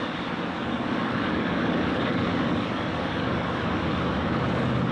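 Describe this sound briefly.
Approaching diesel freight locomotive.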